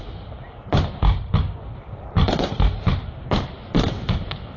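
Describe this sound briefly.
Aerial fireworks launching and bursting.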